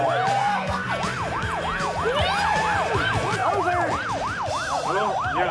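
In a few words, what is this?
siren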